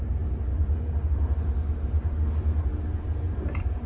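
Steady low hum inside a Schindler passenger lift car as it travels, with a faint click near the end.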